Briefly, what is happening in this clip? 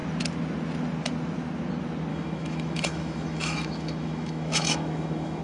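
A few sharp metallic clicks and taps.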